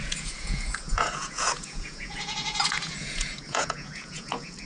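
A goat bleating a few times, with several sharp clicks.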